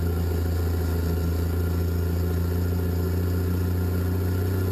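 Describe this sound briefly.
Caterpillar 627 scraper's diesel engines running steadily with a loud, deep drone, heard from inside the operator's open cab as the machine hauls dirt.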